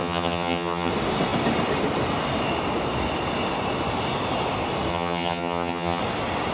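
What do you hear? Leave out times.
JR Freight EF210 electric locomotive and its long container freight train passing through a station without stopping.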